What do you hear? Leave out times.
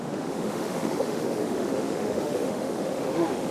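A steady rushing noise, like wind on the microphone.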